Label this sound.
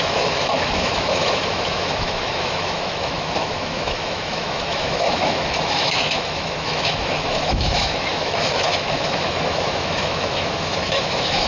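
wind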